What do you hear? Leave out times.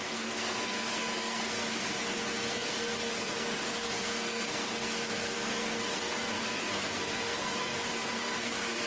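Circular knitting machines running: a loud, steady mechanical whir and hiss with several steady hum tones.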